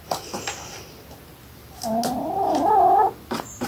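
A hen giving one long, wavering call about halfway through, with a few faint taps around it.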